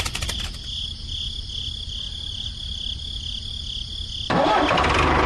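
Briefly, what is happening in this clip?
A steady high-pitched whine.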